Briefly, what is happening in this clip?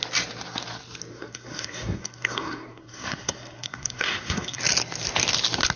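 Rustling of a fabric first-aid bag and clicking of its plastic strap buckles as one hand fumbles to clip them shut.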